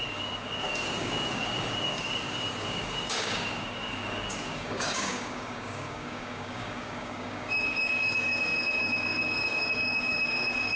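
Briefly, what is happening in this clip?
Funicular station signals and car doors: a falling two-note chime.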